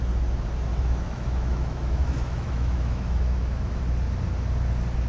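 Steady road traffic on a city street: cars passing, a continuous low rumble with hiss.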